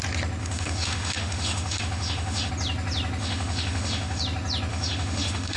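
A few metal clicks as a bar levers a tractor engine's flywheel round by its ring-gear teeth, turning the engine by hand for tappet setting. This sits over a steady low mechanical hum. From about a second in, a bird gives a quick run of short falling chirps.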